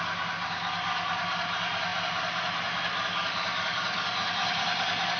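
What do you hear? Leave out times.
HO scale model train (a Bachmann Spectrum Boston & Maine 2-6-0 steam locomotive with freight cars) running on the layout track.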